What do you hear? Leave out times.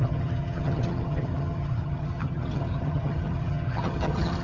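Boat motor running steadily with a constant low hum, wind buffeting the microphone, and a few brief knocks.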